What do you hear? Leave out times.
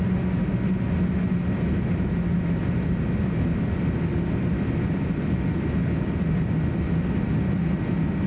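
Cabin noise inside a Boeing 787-9 as it taxis on its GE GEnx-1B turbofans: a steady low hum with faint steady high whining tones above it.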